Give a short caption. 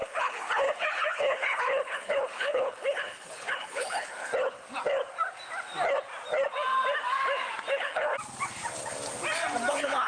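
A pack of leashed hunting dogs barking, yelping and whining together without a break, loud and continuous, many dogs overlapping at once; the sound of excited dogs straining at their leashes.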